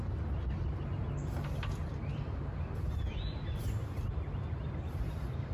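Birds chirping a few times over a steady low rumble.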